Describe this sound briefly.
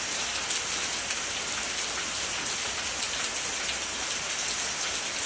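Steady rain falling: an even hiss with scattered individual drops ticking.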